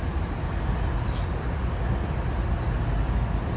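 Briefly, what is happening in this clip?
Norfolk Southern diesel locomotives idling with a steady low rumble.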